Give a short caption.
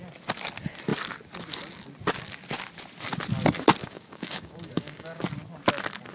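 Irregular footsteps crunching and scuffing over loose rock and gravel on a mountain trail while climbing.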